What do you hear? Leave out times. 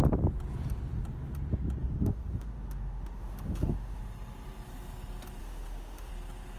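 Mercedes-Benz C55 AMG's 5.4-litre V8 pulling the car along.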